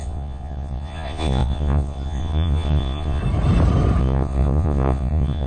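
Street traffic: motorcycle engines running with a steady low rumble, with indistinct voices of people nearby and some wind on the microphone.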